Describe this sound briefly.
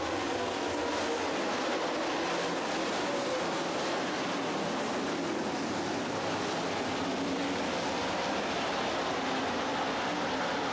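A field of dirt late model race cars running laps on a dirt oval, their V8 engines a steady, loud drone whose pitch wavers up and down as the cars go around.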